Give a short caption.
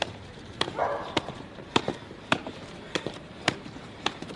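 Footsteps climbing stairs.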